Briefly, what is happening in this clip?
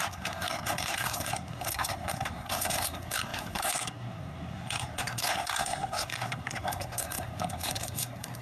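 Fire alarm pull stations being handled and worked by hand: irregular clusters of sharp clicks and rattling clatter from their handles and housings.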